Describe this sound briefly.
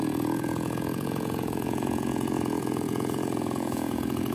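Small two-stroke chainsaw cutting felled lame (Alstonia) logs.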